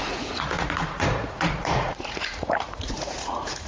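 Aluminium foil takeaway tray crinkling and clicking as its crimped card lid is prised off, in a run of sharp clicks that is thickest in the first two seconds and then thins out.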